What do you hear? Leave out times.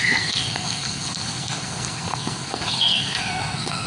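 Mouth sounds of a person eating an egg roll: wet chewing and lip-smacking with scattered sharp clicks.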